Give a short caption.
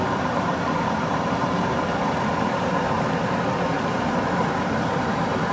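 Fish deep-frying in a wide karahi of oil: a constant sizzle under a steady, engine-like hum.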